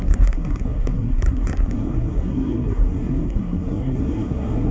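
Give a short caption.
Car driving on an open road, heard from inside the cabin: a steady low rumble of tyres and engine.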